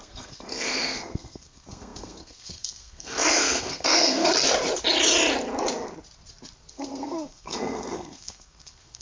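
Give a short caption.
Puppies growling in play, in a string of short bursts.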